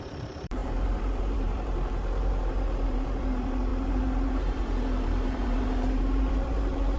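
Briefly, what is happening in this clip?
Tractor engine running steadily with an even hum.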